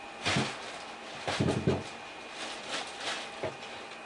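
Handling noises on a wooden workbench: clear plastic packaging crinkling and items knocking lightly on the benchtop in a few short bursts, the busiest about one and a half seconds in.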